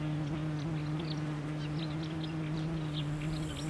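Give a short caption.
A flying insect such as a bee or fly buzzing close by.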